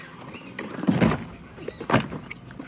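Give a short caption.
Things being loaded onto a car's back seat through the open rear door.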